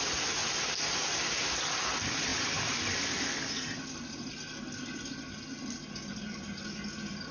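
Shower water running steadily in a tiled shower room, cutting off about three and a half seconds in; after that only faint drips in the quiet room.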